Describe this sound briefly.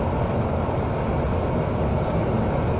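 Steady engine and road noise inside a Temsa Maraton coach cruising on a motorway, with an even hum that holds level throughout.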